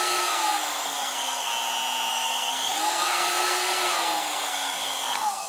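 Cheap brushed-motor palm router running with no bit load, its steady whine dropping in pitch and climbing back twice as a dimmer-type speed controller is turned between low and high. Near the end it is switched off and the whine falls away as the motor spins down.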